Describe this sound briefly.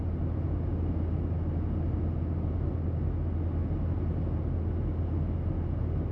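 Steady in-flight cabin noise of a Boeing 737-800, heard from a window seat over the wing: the CFM56 turbofan engines and rushing airflow make a constant deep drone with a rushing hiss over it.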